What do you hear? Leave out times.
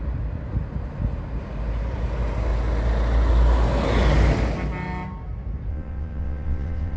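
Truck air horns sounding.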